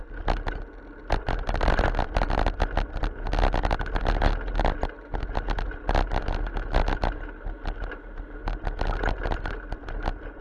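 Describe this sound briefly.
Wind noise and road rumble on a bicycle-mounted action camera's microphone while riding.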